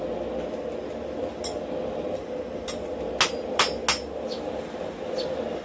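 Hand hammer striking a steel rod being bent around a steel bending pin: a handful of sharp metallic blows, most closely spaced between about two and a half and four seconds in, with a few lighter taps after. A steady hum runs underneath.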